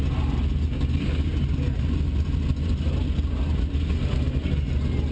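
Car engine idling, a steady low rumble at an even level, heard from inside the cabin.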